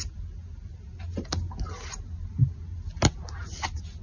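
Paper code cards being handled and sorted in the hands: a few faint, sharp clicks as card edges tap together, and soft rustles as cards slide over one another.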